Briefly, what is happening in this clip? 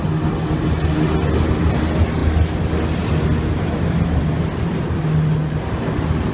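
Freight train of multilevel autorack cars rolling past close by, a steady rumble and rattle of wheels on rail.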